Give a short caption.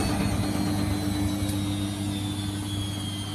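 Bendix BIW 103W 1000 rpm washing machine winding down after its spin.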